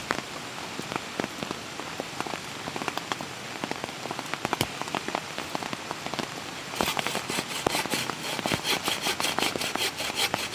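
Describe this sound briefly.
Rain falling steadily on a surface, with many separate drops striking.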